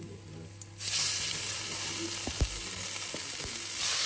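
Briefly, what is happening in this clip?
Steak frying in a hot pan.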